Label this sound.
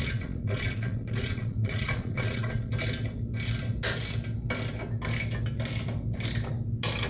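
ratchet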